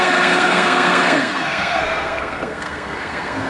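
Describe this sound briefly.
Countertop blender motor running hard, crushing ice with strawberry mix into a slushie. Its whine wavers and steps in pitch as the load changes.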